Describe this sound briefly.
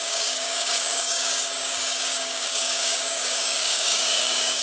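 Angle grinder running steadily against metal, cleaning the bilge plate back to bare metal as preparation for welding.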